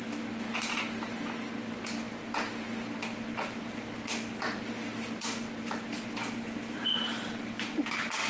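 Child's plastic-handled scissors snipping through paper card: a string of irregular, short snips and clicks, ending in a louder clatter near the end as the scissors are put down on the table.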